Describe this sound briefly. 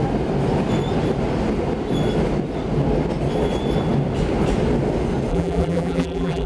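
Train running along the track, heard from inside the carriage: a steady, loud rumble of the wheels and running gear.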